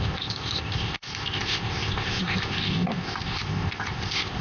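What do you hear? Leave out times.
Scattered light metallic clicks and taps from a screwdriver and small screws as the screws holding a voltage regulator onto an alternator are taken out and the parts are handled.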